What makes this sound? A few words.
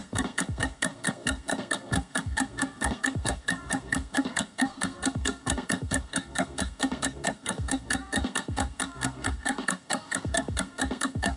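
ticking sound effect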